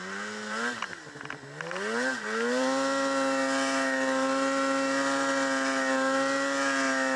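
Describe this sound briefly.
Two-stroke mountain snowmobile engine heard from the rider's seat while riding in deep powder. The revs swing up and down with the throttle.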